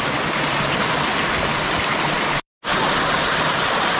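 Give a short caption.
Mountain stream rushing and splashing down small rocky cascades, a steady loud rushing.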